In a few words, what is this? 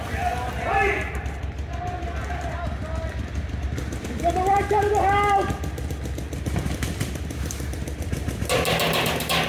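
paintball marker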